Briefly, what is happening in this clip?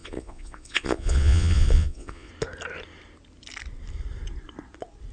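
Close-miked ASMR mouth sounds: a dense run of irregular mouth clicks, like chewing.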